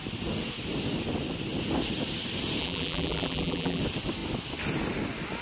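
Sea waves surging and breaking against the rocks, with heavy wind rumbling on the microphone; the sound shifts a little about four and a half seconds in.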